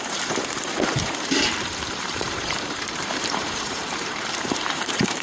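Two sharp knocks in quick succession about a second in, then a few fainter taps, over a faint steady outdoor hiss.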